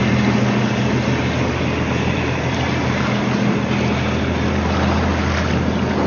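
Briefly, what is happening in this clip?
Engine of the Spring Point pilot boat running at speed: a steady low drone, with the rush of its bow wave and wind buffeting the microphone.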